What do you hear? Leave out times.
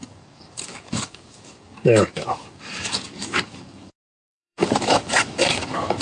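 Cardboard box handled and its inner box slid out of a snug sleeve: a few faint rustles.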